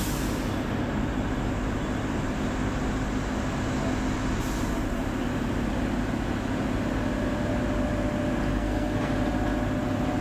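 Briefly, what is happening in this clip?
Large mobile crane's diesel engine running steadily.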